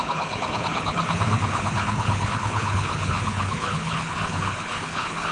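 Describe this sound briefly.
Model GWR trains running on the layout: a steady electric-motor whine with the wheels rumbling on the track.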